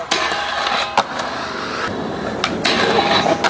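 Skateboard wheels rolling on concrete, broken by several sharp clacks of the board popping, the trucks hitting and grinding along a metal flat rail in a feeble grind, and the landing. The loudest clack comes about a second in.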